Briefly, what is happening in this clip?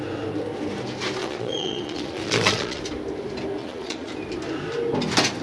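Several domestic pigeons cooing steadily together, with three short sharp clatters.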